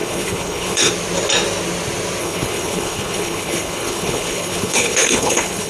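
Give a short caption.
Light clinks and taps of kitchenware against a metal kadai.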